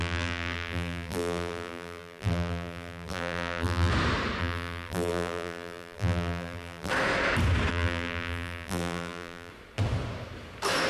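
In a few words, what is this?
basketball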